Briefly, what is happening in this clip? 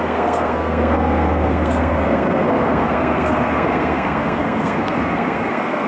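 Saab 340B twin-turboprop climbing away after takeoff: its engines and propellers give a low steady hum over a wide rushing noise, gradually getting quieter as it moves off.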